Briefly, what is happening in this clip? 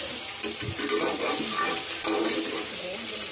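Sliced onions sizzling in hot oil in a kadai while being stirred.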